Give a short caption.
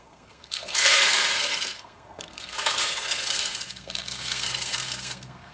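Wood pellets poured from a scoop into a perforated sheet-steel pellet burner, rattling and pattering against the metal in several pours.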